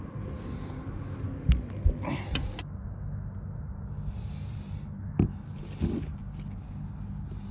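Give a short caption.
Handling knocks and thumps on the carpeted deck of a small aluminium fishing boat, a few at a time in three clusters, over a steady low hum.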